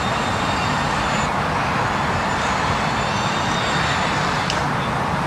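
A steady, distant engine-like rumble outdoors, with one faint click about four and a half seconds in.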